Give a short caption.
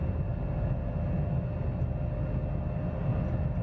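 Pesa Dart ED161 electric multiple unit running, heard inside the passenger car: a steady low rumble of wheels and running gear, with the traction inverter and motor whine slowly rising in pitch as the train gathers speed. A fainter steady high-pitched tone sits above it.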